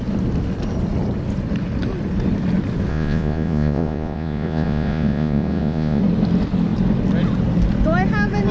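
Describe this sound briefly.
Yamaha jet ski engine running at low speed, a steady low hum with wind buffeting the microphone.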